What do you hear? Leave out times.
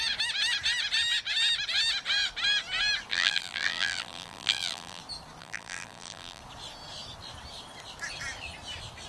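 Flock of laughing gulls calling: many harsh, overlapping calls in quick series.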